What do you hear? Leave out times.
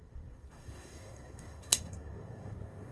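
Clicks of small fittings being handled and set up on a post: a few faint clicks.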